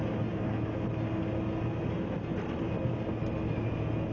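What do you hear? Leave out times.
Albach Diamant 2000 self-propelled wood chipper running under load as brush and small trees are drawn in and chipped: a loud, steady mechanical noise with a constant hum.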